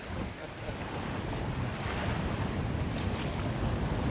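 Wind buffeting the microphone over the wash of surf on a beach, a steady rumbling noise that builds slightly.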